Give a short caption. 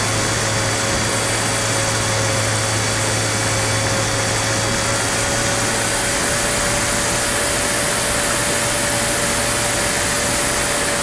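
RC model Spitfire's motor and propeller running at power, heard from a camera on the wing.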